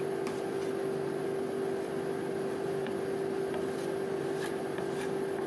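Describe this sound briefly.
Steady hum of a rolled-ice-cream machine's refrigeration unit running, with scattered light scrapes and taps of a metal spatula spreading frozen ice cream mix across the cold steel plate.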